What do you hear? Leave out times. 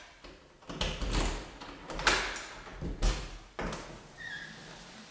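Key rattling and turning in a door lock under a metal lever handle, with a series of sharp metallic clicks from the lock and latch.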